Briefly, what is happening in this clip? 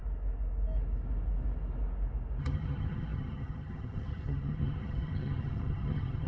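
Low, steady rumble of a diesel freight train.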